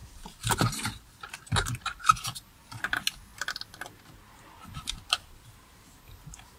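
Plastic multifunction button trim being handled and pressed onto a BMW E46 steering wheel: a run of light clicks, taps and scrapes, with sharper single clicks about two and five seconds in.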